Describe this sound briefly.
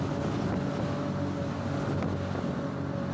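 Motorboat running at a steady cruising speed: a steady engine drone over the rush of water along the hull and wind buffeting the microphone.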